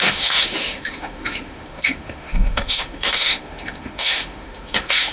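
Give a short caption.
Two people eating noodles: chewing and slurping.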